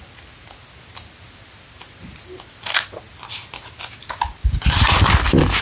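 Paper pages of a softcover book being turned, with a few faint ticks. Near the end comes a louder flurry of rustling and dull bumps as the pages are thumbed through quickly and the book is handled.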